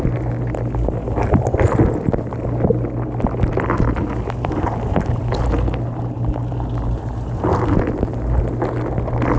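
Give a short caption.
Dishwasher running, heard from inside the tub: water spraying and splashing in irregular bursts over a steady low hum.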